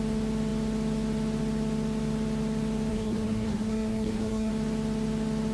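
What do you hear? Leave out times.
Steady hum made of a few fixed tones over even hiss, unchanging in pitch and level throughout.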